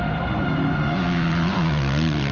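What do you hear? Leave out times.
Motocross bikes racing past on the track, their engines revving up and down repeatedly as they accelerate, shift and back off, several engines overlapping.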